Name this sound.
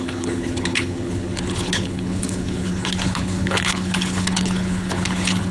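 footsteps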